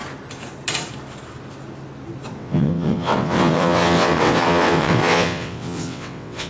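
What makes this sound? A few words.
hand saw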